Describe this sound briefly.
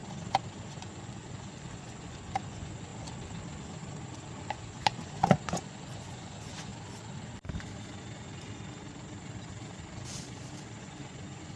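Scattered clicks and taps of a screwdriver and hands on a stand fan's motor housing being taken apart, over a steady low background rumble.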